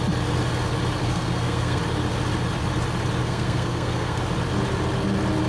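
Outdoor unit of a 20-year-old Gibson heat pump running just after kicking on, its compressor and condenser fan making a steady hum with a constant low tone.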